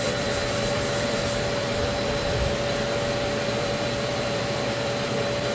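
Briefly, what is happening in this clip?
Abrasive paper on a hand sanding block rubbing back and forth over cured body filler, over a steady machine hum with a constant tone, like a vacuum or dust extractor running.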